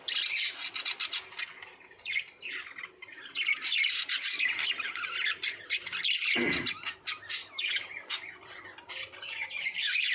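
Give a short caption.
A flock of budgerigars chattering.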